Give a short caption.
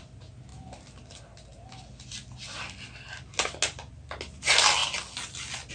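Cardboard box being torn and peeled off a block of oven-baked cornstarch, with the dry starch crunching and crumbling, in several bursts of tearing and crunching.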